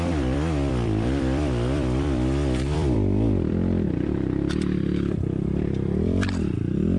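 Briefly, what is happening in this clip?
Dirt bike engine at high revs.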